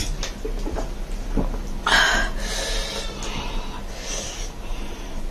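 A person breathing hard through the mouth against the burn of extra-spicy noodles. The loudest is a long hissing breath about one and a half seconds in, with a weaker one later, and a few light clicks come before it.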